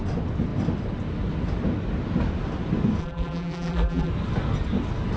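Running noise of a moving passenger train, heard at an open coach door: a steady rumble of the wheels on the rails with a few faint clicks.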